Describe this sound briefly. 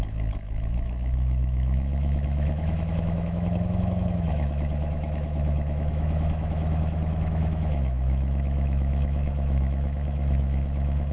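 Corvette V8 running through its stock NPP exhaust while driving.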